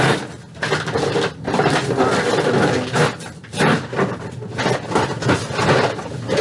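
Hands rummaging among boxes and bags: continual rustling and crinkling broken by small clicks and clatters.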